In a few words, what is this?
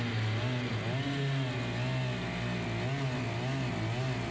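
chainsaw engine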